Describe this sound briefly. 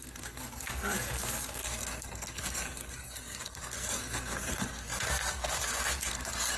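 Plastic packaging crinkling and rustling, with light clicks and knocks of plastic parts being handled.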